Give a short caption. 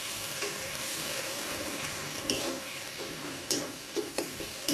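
Masala sizzling in hot oil in a kadai while a steel spatula stirs and scrapes, with scattered sharp taps of the spatula on the pan.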